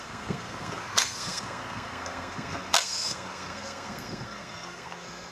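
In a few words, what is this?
screws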